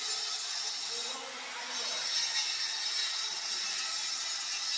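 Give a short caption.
Electric grinder cutting a groove into a plastered masonry wall for conduit, a steady harsh grinding.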